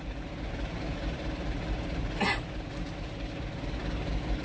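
Truck engine idling steadily, heard inside the cab, with a single short cough about two and a half seconds in.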